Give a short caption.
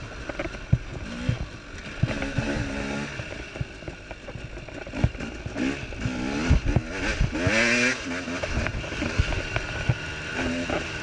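KTM 300 XC's single-cylinder two-stroke engine, heard from on the bike, revving up and down again and again under hard riding. Frequent knocks and clatter come from the bike over rough ground.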